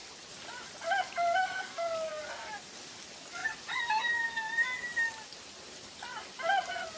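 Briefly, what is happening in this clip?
Animal calls with a pitch that bends up and down, several times over a steady rain-like hiss.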